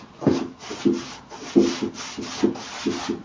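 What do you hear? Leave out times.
Paintbrush stroking stain onto burned wooden boards.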